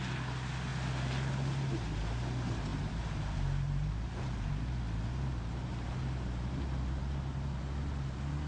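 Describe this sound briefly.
Four-wheel-drive engine running at low speed.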